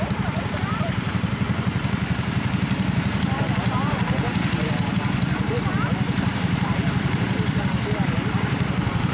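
Kubota rice combine harvester's diesel engine running steadily at close range, a fast, even low chug, with faint voices in the background.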